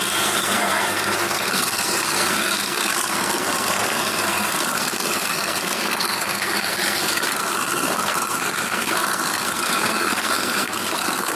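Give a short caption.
Sink garbage disposal running and grinding apple peels and cores: a steady motor hum under a dense grinding noise that shifts as the load changes.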